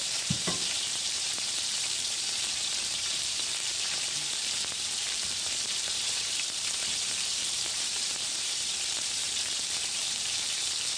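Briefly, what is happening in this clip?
Chicken breasts frying in oil in a cast-iron grill pan: a steady sizzle.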